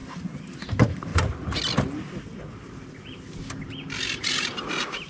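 Birds chirping faintly outdoors, with scattered light clicks and knocks and a brief hiss about four seconds in.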